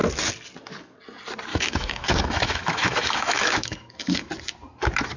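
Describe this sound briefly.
Foil wrappers of 2014 Panini Crown Royale card packs crinkling and tearing as the packs are handled and opened, with cardboard boxes and cards clicking and sliding. It comes in irregular bursts with short pauses between them.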